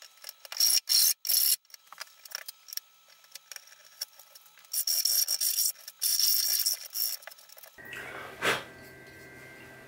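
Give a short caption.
Hand file rasping back and forth in a rectangular cutout in an enclosure lid, in short runs of quick strokes, enlarging the opening for a mains power connector.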